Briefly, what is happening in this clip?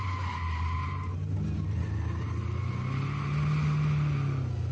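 Lada 2107's 2.0-litre Fiat four-cylinder engine under hard driving, its revs rising and falling repeatedly as it accelerates and lifts off.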